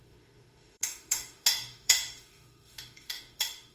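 A metal utensil clinking and scraping against a ceramic bowl and a stainless steel mixing bowl, knocking out the last of the shredded cheese. There are about seven sharp, ringing clinks in two groups, starting about a second in.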